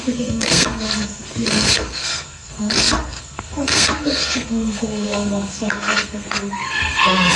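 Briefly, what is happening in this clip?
Kitchen knife chopping an onion on a plastic cutting board.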